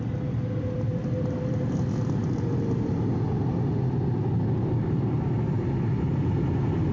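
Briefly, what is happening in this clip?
Automatic tunnel car wash heard from inside the car: a steady rumble of water and machinery on the body.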